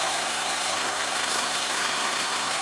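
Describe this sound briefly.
The sound module of an RC Terex Finlay rock crusher model playing its simulated running sound with the conveyor and crusher switched on: a steady engine-and-machinery noise with one steady tone.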